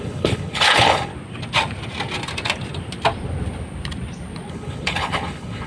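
Scattered light clicks and taps, with one brief louder scrape about half a second in, as a heated sickle tang is pushed down into its wooden handle with the handle end braced on a brick.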